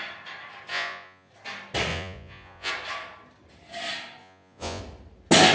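An irregular series of knocks and bangs, roughly one a second, each ringing out briefly; the loudest comes near the end.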